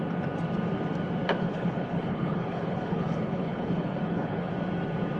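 Steady fan hum with a few faint steady tones, and a few light clicks, the sharpest about one and a half seconds in, as a glass sample tube with a metal end cap is set into the polarimeter's cradle.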